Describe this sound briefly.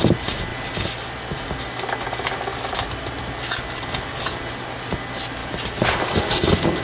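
Thick coloured drawing paper being folded and creased by hand into an origami pig.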